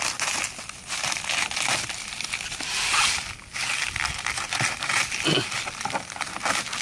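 Plastic packing wrap crinkling and tearing as it is pulled off a boxed power tool, a steady stream of irregular crackles with one sharper crack about one and a half seconds in.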